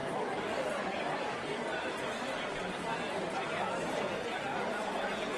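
Steady crowd chatter, many overlapping voices with no single speaker standing out, in a busy indoor market hall.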